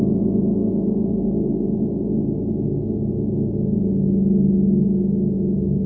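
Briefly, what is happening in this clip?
Frosted crystal singing bowls ringing together in several overlapping sustained tones that swell and fade slowly, with no distinct strikes.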